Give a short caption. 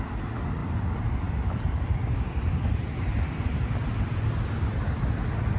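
Steady rumble of vehicle traffic, heaviest in the low end, with no clear rise or fall.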